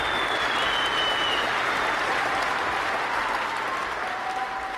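Crowd applauding, with a few high whistles over it, fading down steadily as the clapping dies away.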